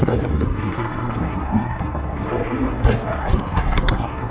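Steady low rumble aboard an offshore fishing boat, with a few short sharp knocks from handling gear, two of them near the end.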